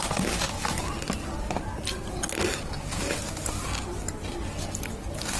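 Plastic bag holding banslochan crystals being handled, with irregular crinkling and small crackling clicks. One sharper crunch comes about two seconds in.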